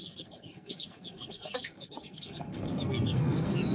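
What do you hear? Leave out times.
Young chickens peeping rapidly with high, short chirps, over a few sharp taps.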